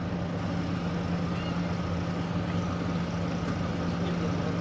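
Fingers mixing soft, sticky maida-flour slime dough in a small jar, faint soft sounds over a steady low background hum, with a brief faint squeak about one and a half seconds in.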